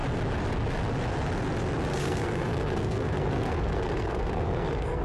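A loud, steady roar from a rocket crashing to the ground and going up in a fireball, with no single sharp bang.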